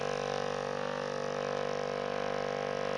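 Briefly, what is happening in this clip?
Electric palm massager's motor running with a steady buzzing hum while it is pressed against a cat's fur.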